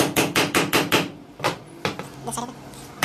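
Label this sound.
hammer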